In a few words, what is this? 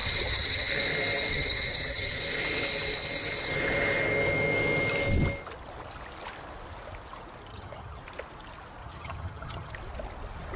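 dental equipment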